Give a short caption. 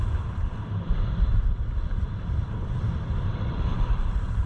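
Wind buffeting the action camera's microphone as a skier runs downhill at about 30 to 50 km/h, a steady heavy rumble, with the rough hiss of skis sliding over packed snow.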